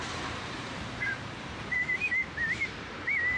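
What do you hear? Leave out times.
A person whistling a tune.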